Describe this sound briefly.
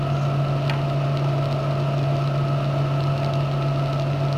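Spaghetti being stirred and tossed in a stainless steel frying pan.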